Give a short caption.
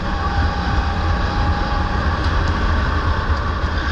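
Rental go-kart running at speed, heard from onboard: a steady motor drone over a heavy low rumble, with faint whining tones that drift slowly up and down in pitch.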